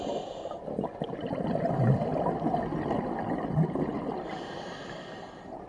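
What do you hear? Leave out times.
Scuba diver breathing through a regulator, heard underwater.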